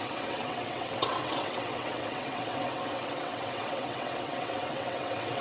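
Chicken wings, potatoes and carrots simmering in sauce in a wok, a steady bubbling hiss over a low steady hum. About a second in, two short metal clinks as a stainless steel lid is set on the wok.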